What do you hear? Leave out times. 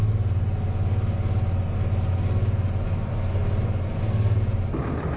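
Tractor engine and pull-type forage harvester running steadily under load, heard from inside the tractor cab as a loud, even low drone while the pickup gathers and chops a swath of green barley.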